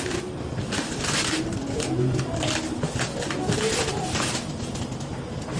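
Black plastic stretch wrap crinkling and rustling in irregular crackles as it is cut with scissors and pulled off a cardboard box.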